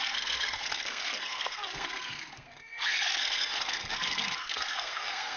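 Spin Master Monster Jam Megalodon Storm, a battery-powered RC toy monster truck, driving hard across beach sand: its small electric drive motor whirs and the tyres churn and spray grit. There is a short lull near the middle before it picks up again.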